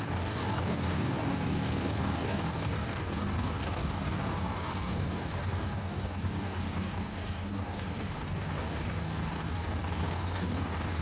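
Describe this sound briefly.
Honda Transalp XL600V V-twin motorcycle engine running steadily while riding along a road.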